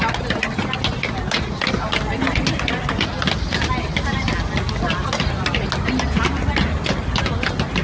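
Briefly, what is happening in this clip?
Footsteps of a group of footballers jogging down concrete stairs: many quick, irregular shoe strikes overlapping one another, with voices chattering underneath.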